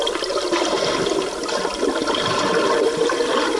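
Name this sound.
diver bubbles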